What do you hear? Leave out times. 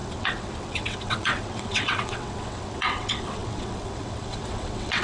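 Scattered light clicks and taps of a wooden chopstick and fingertips against a metal baking pan as a thin, freshly baked cocoa langue de chat cookie is lifted and rolled around the chopstick.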